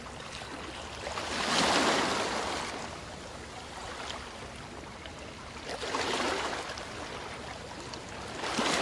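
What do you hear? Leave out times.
Ocean surf breaking and washing up a beach.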